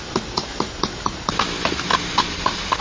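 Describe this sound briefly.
Wooden pestle pounding chillies and salt in a coconut-shell mortar.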